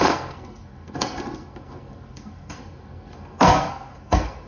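Knocks and clunks of things being moved about in a refrigerator's shelves and door bins: light knocks in the first second and a half, then two louder ones, the loudest about three and a half seconds in.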